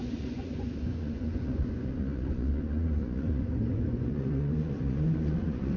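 Metro train pulling away from a station, heard from inside the car: a steady rumble of the running gear, with a short hiss at the start and the traction motors' whine rising in pitch as it speeds up.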